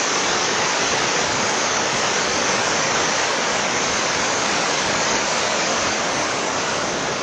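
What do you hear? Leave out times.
Flash-flood torrent of muddy water rushing past a washed-out road crossing, a steady dense rush of churning water.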